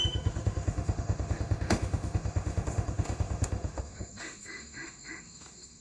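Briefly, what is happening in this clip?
Small motorbike engine puttering in even low pulses as it rides up and idles.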